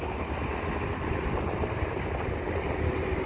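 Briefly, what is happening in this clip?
Diesel engines of a Caterpillar hydraulic excavator and a dump truck running steadily as soil is loaded into the truck bed, a low rumble.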